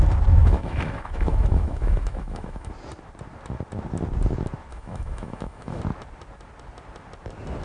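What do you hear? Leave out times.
A small metal ball bouncing again and again on a metallic glass plate inside a clear tube, its clicks coming ever faster as the bounces shrink.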